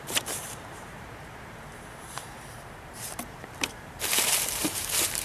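Plastic bubble-wrap packaging crinkling as a replacement HVAC fan control board is unwrapped from its cardboard box. A few light handling clicks come first, then denser, louder rustling starts about four seconds in and lasts about a second.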